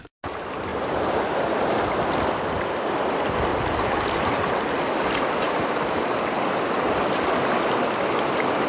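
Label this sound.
river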